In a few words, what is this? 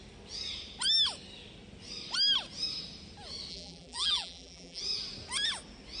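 kitten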